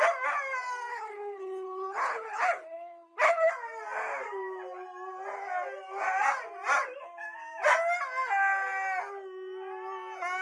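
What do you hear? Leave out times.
Huskies howling and 'talking' back together in long, wavering woo-woo calls that slide up and down in pitch, one voice often holding a steadier lower note beneath another.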